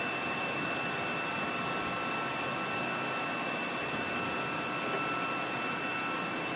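Steady turbine whine: a constant high tone over an even rushing noise, from aircraft turbine machinery running on the flight line.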